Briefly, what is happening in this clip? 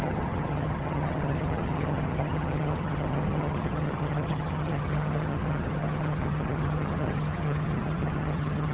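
Keeway Buccaneer 250i motorcycle riding at steady road speed: engine running with a strong, steady wind rumble on the microphone.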